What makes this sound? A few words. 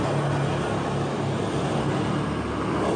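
motor scooter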